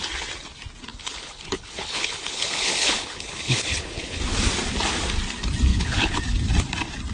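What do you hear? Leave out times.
A small hand hoe chopping and scraping into dry soil, with a few sharp knocks of the blade.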